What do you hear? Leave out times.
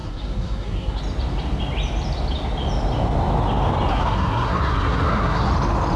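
Outdoor ambience.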